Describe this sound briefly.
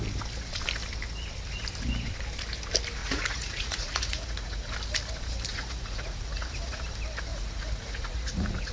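Wild boars grunting low a few times while moving through grass, with soft crackling and rustling of vegetation.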